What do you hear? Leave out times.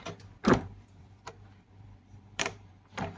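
Scattered light clicks and knocks at irregular intervals.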